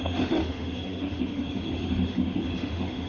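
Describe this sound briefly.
Train wheels running on track: a steady low rumble.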